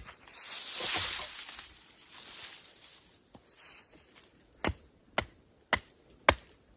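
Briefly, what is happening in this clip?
Axe chopping wood.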